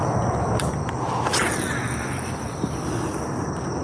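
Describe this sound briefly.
Steady high insect trilling over rustling footsteps in grass, with three sharp clicks.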